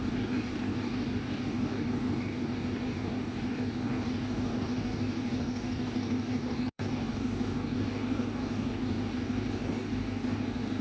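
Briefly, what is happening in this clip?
An engine idling with a steady drone.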